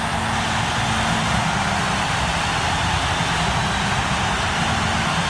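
Hockey arena crowd cheering loudly and steadily right after a goal.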